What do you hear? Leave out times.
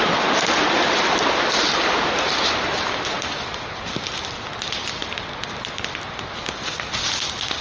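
A forest stream rushing over rocks, a steady even noise.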